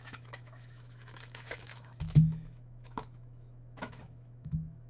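Hands handling a trading-card box on a table: light rustles and clicks, with a knock about two seconds in and two softer knocks near the end. In the last half second a foil card-pack wrapper starts crinkling as it is torn open.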